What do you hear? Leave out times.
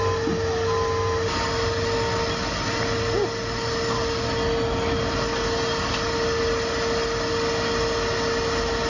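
A machine running with a steady drone and a constant whine.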